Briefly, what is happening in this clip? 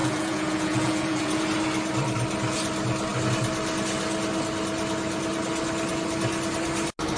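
LG Direct Drive front-loading washing machine running its spin stage: a steady motor hum over a low pulsing rumble from the drum, with no knocking from the PVC balls tumbling with the clothes.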